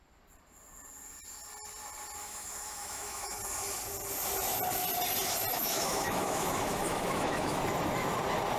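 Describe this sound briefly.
Diesel-hauled freight train of cement tank wagons passing on a curve.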